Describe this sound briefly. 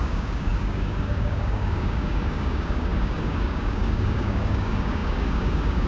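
EP1M AC electric locomotive pulling a passenger train away at low speed, running with a steady loud, deep drone and a faint steady whine.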